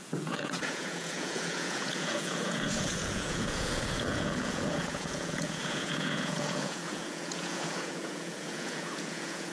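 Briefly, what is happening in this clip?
A small bass splashes as it is dropped back into the lake.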